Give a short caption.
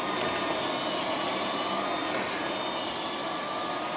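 Liectroux B6009 robot vacuum cleaner running on carpet, its motor whirring steadily as it drives out from under a chair.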